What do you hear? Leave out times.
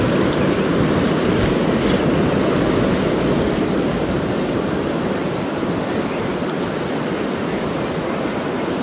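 Steady rushing of a shallow, rocky river's current, heard close to the microphone.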